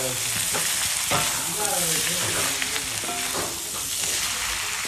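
Noodles stir-frying in a black iron wok: a steady sizzle, with a metal spatula scraping and knocking against the pan as the noodles are tossed.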